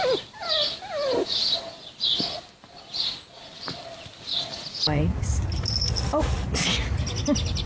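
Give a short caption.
Young pets crying.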